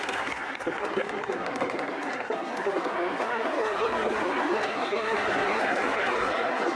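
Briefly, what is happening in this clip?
Football stadium crowd clapping.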